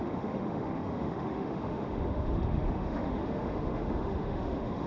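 Steady rush of ocean surf washing around a wading angler, with wind rumbling on the microphone.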